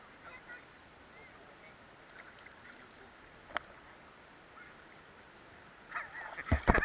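Seawater lapping and sloshing around a camera held at the water's surface: faint for most of the time, with a single sharp click about halfway, then loud splashing and knocks near the end.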